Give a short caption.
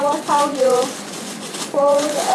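Clear plastic bag crinkling and rustling as the folded hoop petticoat packed inside it is handled.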